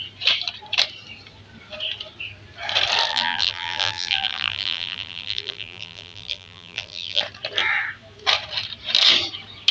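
Small plastic toy cars knocking together and against a concrete floor, giving sharp plastic clicks and clacks. A stretch of gritty scraping starts about two and a half seconds in as a car is pushed along the concrete on its plastic wheels.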